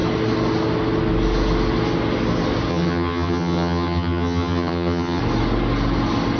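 Steady mechanical hum with several low, even tones and no change in level.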